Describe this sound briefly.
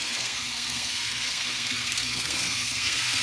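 N scale model trains running on the layout: a steady whir of small locomotive motors with the rolling hiss of wheels on the track.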